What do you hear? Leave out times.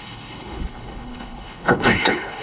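Scattered metallic clicks and knocks from an adjustable spanner being fitted to and worked on a nut on a steering track rod.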